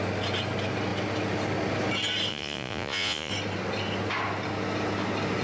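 Steady drone of a cable-logging yarder's engine. Over it come a few sharp metallic clinks and brief scraping noises from the cable rigging.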